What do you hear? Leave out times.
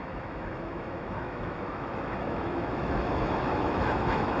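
Tram passing on a steel truss bridge.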